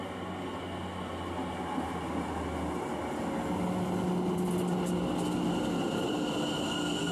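Greater Anglia Class 720 Aventra electric train pulling into the platform and slowing, a steady rumble of wheels on rail with a thin high whine over it. It grows louder as the cab comes alongside, peaking about halfway through.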